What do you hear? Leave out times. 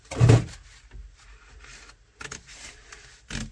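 Shelf liner being rubbed and slid across the floor of a wooden kitchen cabinet, with scattered light knocks against the cabinet.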